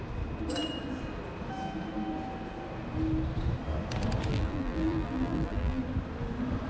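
Yurikamome rubber-tyred automated train running: a steady low rumble with faint steady tones over it and a couple of brief clicks.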